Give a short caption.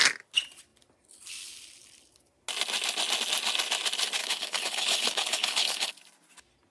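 A run of handling noises: short scrapes, rustles and small clinks.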